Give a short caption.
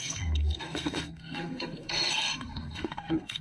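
Close mouth sounds of someone chewing and smacking while eating, with scattered light clicks of a metal spoon against a ceramic bowl.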